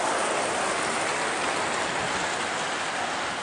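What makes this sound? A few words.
wind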